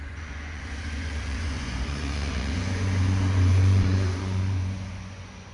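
A motor vehicle passing: a low engine hum that swells to its loudest about three and a half seconds in, then fades away.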